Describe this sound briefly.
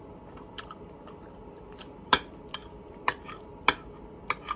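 A person chewing a mouthful of ramen noodles close to the microphone.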